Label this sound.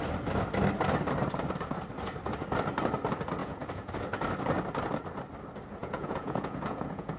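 steam train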